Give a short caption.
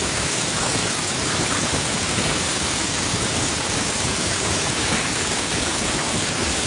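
Vevor Cut 50P plasma cutter cutting 3/16-inch steel flat bar at 25 amps and 60 PSI, with a steady loud hiss of air and arc.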